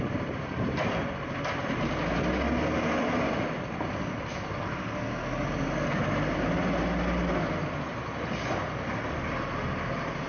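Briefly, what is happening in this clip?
LNG-powered 1994 WhiteGMC WX-64 garbage truck with an Amrep rail-arm automated side loader, its engine revving up and down several times while the hydraulic arm picks up and empties a cart. Several short, sharp air-brake hisses come in between.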